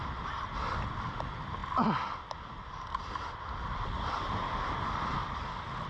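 Wind buffeting the microphone, with small waves washing on the shore. About one and a half seconds in comes a brief grunt of effort that falls in pitch, from an angler straining against a hooked shark on a surf rod.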